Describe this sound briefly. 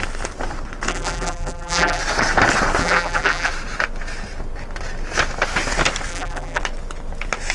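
Paper rustling and crinkling as sheets of printed paper and an envelope are handled, folded and pressed flat by hand, in irregular soft swishes and rubs.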